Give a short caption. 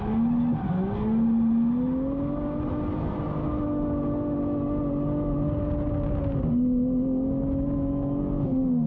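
Toyota 1JZ VVTi inline-six in a Nissan 240SX S13 drift car, heard from inside the cabin at full throttle. The revs climb, hold and drop sharply again and again.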